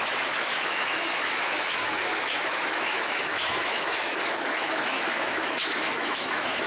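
Audience applauding: steady clapping from many hands, kept up evenly throughout.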